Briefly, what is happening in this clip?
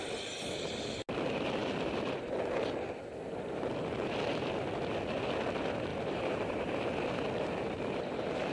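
Steady wind rush and road noise on a moving bicycle's camera microphone.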